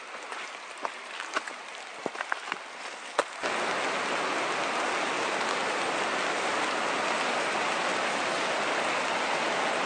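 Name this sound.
rushing water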